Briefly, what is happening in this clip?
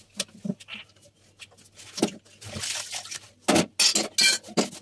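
Dishes and a gas stove's metal burner grates being handled: irregular knocks, clinks and scrapes, busiest in a few longer stretches of clattering and scraping.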